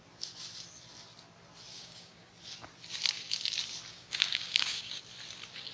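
Dry straw bedding rustling and crackling as a puppy and a calf lying in it shift and paw at each other: irregular crackly bursts, heaviest a few seconds in.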